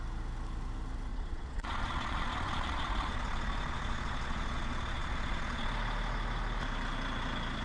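Heavy lorry's diesel engine running close by. About one and a half seconds in, the sound steps up to a fuller, noisier run with more hiss.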